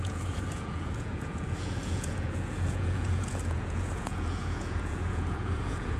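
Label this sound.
excavator engine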